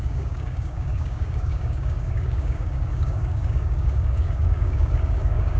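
Approaching Norfolk Southern freight train's diesel locomotives: a low rumble that grows steadily louder.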